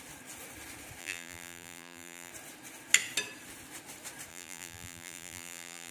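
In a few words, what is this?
spoon and bowl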